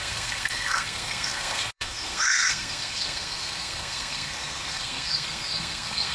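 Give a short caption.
Shallow river water running over stones, a soft steady hiss.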